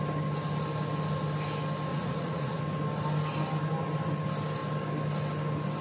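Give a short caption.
A CNC lathe roughing and profiling a brass ball with a VNMG turning insert.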